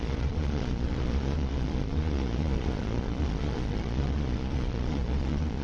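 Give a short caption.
Moscow metro train running on the rails: a loud, steady rumble with wheel and rail noise that carries on without a break.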